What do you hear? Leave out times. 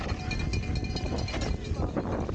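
Wind rushing over the camera microphone and a Graziella folding bike rattling as it rolls fast down a rough dirt trail.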